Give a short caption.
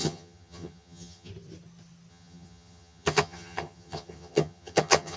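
Scattered clicks and knocks of a mains power cord being handled and plugged into an opened Antminer bitcoin-mining power supply.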